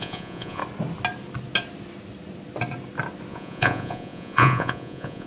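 Irregular small clicks and taps of an alligator clip and metal plate being handled against the rim of a glass beaker, with one sharper knock near the end.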